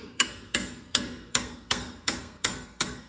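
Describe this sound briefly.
A hammer striking a steel pickle-fork ball-joint separator wedged into a truck's front ball joint: one strike.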